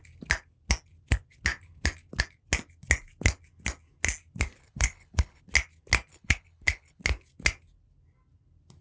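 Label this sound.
hands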